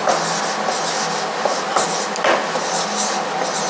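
Marker writing on a whiteboard, faint, with a few short strokes and taps of the tip on the board, the loudest about two and a half seconds in.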